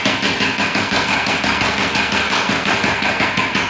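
A rigid plastic chocolate mould filled with white chocolate being rapped quickly and steadily against a stone countertop, about six or seven knocks a second, stopping near the end. This is the usual way to settle the chocolate in the cavities and shake out air bubbles.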